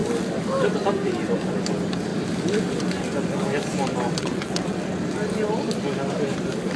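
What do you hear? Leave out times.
Indistinct chatter of passengers' voices inside a ferry's cabin over the steady low hum of the ship's engines.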